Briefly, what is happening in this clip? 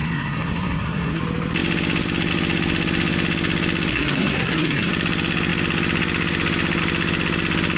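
Engine of a homemade four-wheel-drive minitractor built from a walk-behind tractor, running steadily under load as it drags cultivator tines through the soil.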